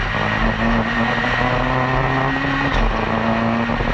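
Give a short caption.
Citroën C2 R2 Max rally car's four-cylinder engine heard from inside the cockpit, driven hard. It revs up and drops back with each gear change, over and over.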